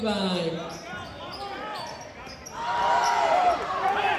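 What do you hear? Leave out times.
Basketball dribbled on a hardwood gym floor during play, with players and spectators calling out and shouting, in a large echoing gym.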